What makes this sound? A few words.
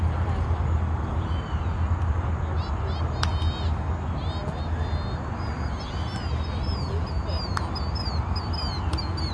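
bird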